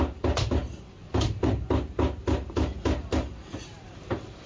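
Chinese cleaver chopping pieces of marinated goose on a cutting board: quick, even strikes about four a second, in a short run, a brief pause, then a longer run of about two seconds, and one last strike near the end.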